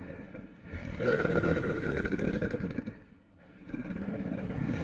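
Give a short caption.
Crocodile growling: long, low, rattling rumbles in three stretches.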